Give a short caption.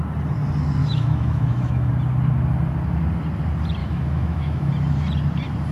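Osprey calling.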